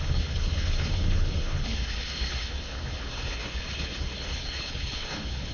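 A steady low rumble with an even hiss over it, like a running motor or machinery, a little brighter in the hiss about one and a half to two and a half seconds in.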